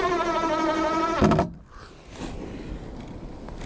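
Cordless drill-driver driving a screw into a plastic gutter bracket on a wooden fascia. The motor whine sags in pitch as the screw bites, then stops with a sharp knock just under one and a half seconds in.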